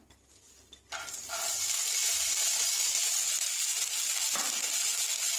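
Sprouted mung beans hitting hot sunflower oil in a nonstick kadai and sizzling. The sizzle starts about half a second in and settles into a steady, even hiss.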